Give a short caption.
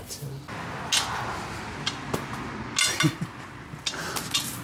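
Loose steel studs and nuts from a three-piece wheel's assembly hardware clinking as they are driven out with a T40 driver and dropped onto concrete: a series of sharp metallic clinks, several ringing briefly.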